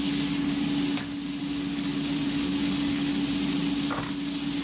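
Green beans sizzling steadily in hot olive oil in a frying pan, being crisped until charred in spots. A steady low hum runs underneath.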